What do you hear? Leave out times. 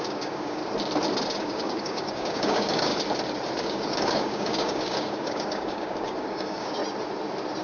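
Cab noise of a 1988 GMC R3500 one-ton pickup on the move, its carbureted small-block V8 running under road noise. The sound eases off as the truck slows.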